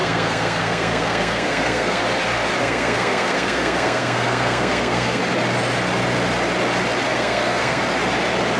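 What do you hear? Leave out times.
KiHa 85 series diesel multiple unit pulling out and passing close by, its Cummins diesel engines running under power over steady wheel and rail noise.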